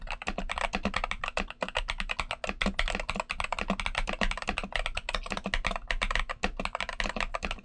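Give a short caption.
Fast, continuous typing on a mechanical keyboard with MMD Princess linear switches (53 g) in a stock CIY Tester68 board, capped with XDA-profile PBT keycaps: a dense, unbroken stream of key strikes.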